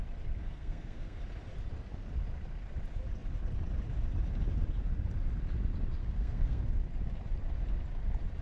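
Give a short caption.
Vehicles driving along a rough dirt road.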